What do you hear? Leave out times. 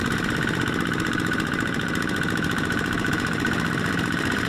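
Single-cylinder Kubota ZT155 diesel engines of two-wheel walking tractors running steadily under load, pulling loaded trailers through deep mud.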